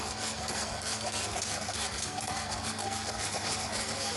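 Wire whisk stirring a liquid mixture in a pot, with light irregular scraping and clicking against the pot.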